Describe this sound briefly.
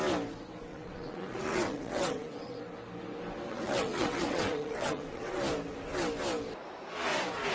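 NASCAR stock cars' V8 engines passing one after another at full speed.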